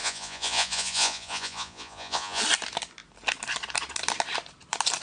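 Foil wrapper of a Pokémon booster pack crinkling and tearing as it is ripped open by hand: a run of irregular crackles with a couple of short lulls.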